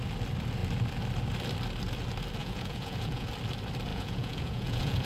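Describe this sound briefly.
Automatic car-wash spinning brushes sweeping over the windscreen, heard from inside the car as a dense, steady low rumble with a fast flutter.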